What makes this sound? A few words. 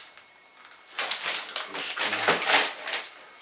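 plastic bag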